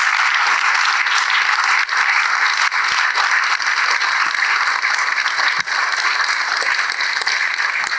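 An audience applauding, a steady dense clapping that thins out near the end.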